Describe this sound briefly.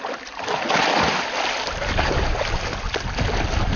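Water lapping and sloshing against the side of a small wooden boat, with scattered small knocks.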